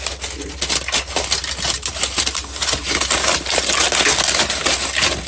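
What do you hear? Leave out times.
Aluminium foil being crinkled and pulled open by small hands: faint, irregular crackling throughout.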